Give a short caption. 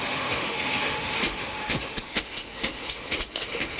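Light hammer blows on metal rivets set through a sickle's wooden handle.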